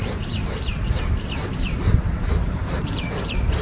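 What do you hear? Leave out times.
A small bird chirping in quick runs of short, high, downward-sweeping notes, over a steady low rumble.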